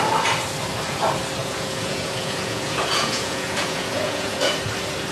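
A hand kneading raw minced mutton with spice powders in a large steel bowl: soft wet squelching and rustling with a few sharp clinks against the bowl. A steady hum runs underneath.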